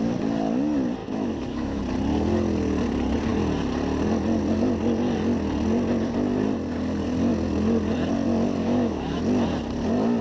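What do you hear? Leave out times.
KTM enduro motorcycle engine heard close up, revving up and down again and again.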